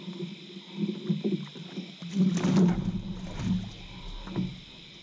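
Irregular knocks, thumps and rustles of someone moving about in a small boat, gear bumping the hull, loudest about two and a half seconds in. Crickets chirp steadily behind.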